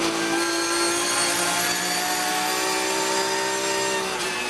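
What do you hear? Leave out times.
Porsche 911 GT3 Cup (991.2) race car's naturally aspirated flat-six, heard from the cockpit under hard acceleration.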